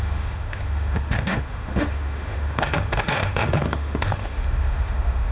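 Scattered clicks and scrapes of a chrome drain outlet being handled and pressed into a hole in a camper's side wall, over a steady low rumble.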